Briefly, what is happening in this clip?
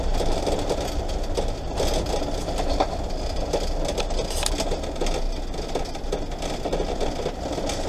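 Camper van driving slowly over an unpaved gravel track, its engine running under a steady rattle from the dashboard.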